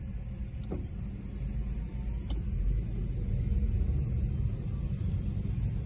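Low, steady rumble of a car driving slowly in traffic, heard from inside the cabin, with two faint clicks about a half and two seconds in.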